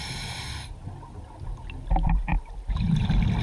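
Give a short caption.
Scuba diver breathing through a regulator underwater.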